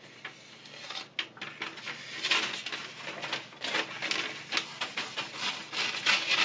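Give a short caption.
Close handling noises: a sheet of paper rustling and scraping against a kitchen knife blade in dense, rapid strokes.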